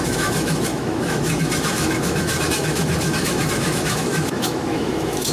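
Peeled ginger root being grated on a stainless-steel hand grater: a steady run of rasping back-and-forth strokes, with a louder flurry of strokes near the end.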